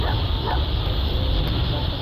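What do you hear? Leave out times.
A dog barking repeatedly, faint, with short separate barks at uneven intervals over a steady low rumble.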